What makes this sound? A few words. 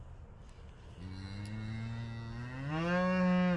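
cattle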